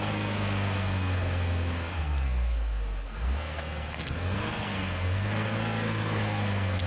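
A car engine revving hard under load in two long surges, rising and falling, as it pulls on a tow strap tied to a tree stump to uproot it.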